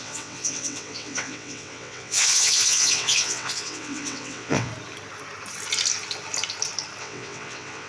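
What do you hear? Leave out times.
Onion-potato vada batter frying in hot oil.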